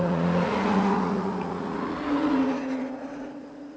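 Acura NSX's twin-turbo V6 running as the car drives past, loudest about a second in and then fading away, its engine note falling slightly in pitch along with the tyre and wind noise.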